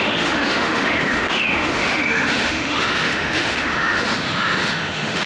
Soundscapes > Nature
📍 City Park, Rawa Mazowiecka 🔊 Peaceful Bird Chorus & Nature Walk 🌍 Poland
🎙️ Details: A unique recording of serene bird songs and natural ambience captured in City Park, Rawa Mazowiecka. This gentle soundscape takes you on a peaceful stroll through one of Poland's charming municipal parks, where local birds create a beautiful natural symphony among the trees and pathways.